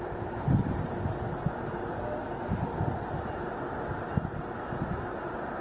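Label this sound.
wind noise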